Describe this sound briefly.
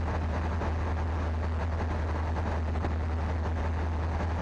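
Single-engine light aircraft's piston engine and propeller running steadily in flight, heard from inside the cockpit as a loud, even low drone.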